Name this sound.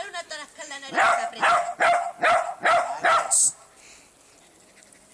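dog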